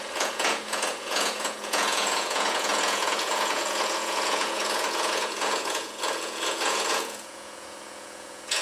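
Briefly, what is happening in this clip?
Wood lathe running over a steady motor hum while a turning tool cuts along the spinning blank.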